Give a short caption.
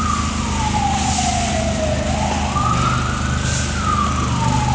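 Emergency-vehicle siren wailing.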